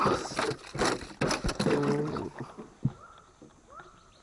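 A freshly caught hampala thrashing in the angler's hands over a wooden boat: a run of knocks and splashy slaps in the first second and a half, then quieter water noise around the boat.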